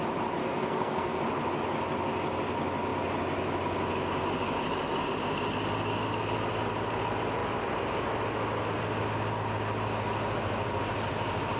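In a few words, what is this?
diesel locomotive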